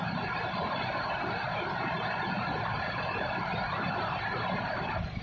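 Steady hiss of rain falling over a city, with a low rumble of street traffic underneath; the hiss eases about five seconds in.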